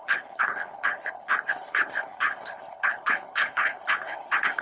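Soft pastel stick scratching across paper in quick short strokes, about four a second, laying down a broken-colour texture. A faint steady hum runs underneath.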